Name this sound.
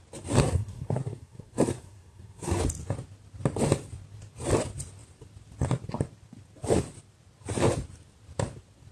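thread through fabric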